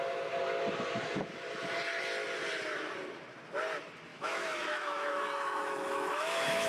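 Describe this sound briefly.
Nickel Plate Road 765, a 2-8-4 Berkshire steam locomotive, blowing its chime whistle in long blasts, several notes sounding together.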